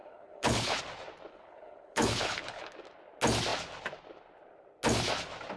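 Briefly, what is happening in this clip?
AR-15 carbine in M4 configuration fired in slow, steady single shots.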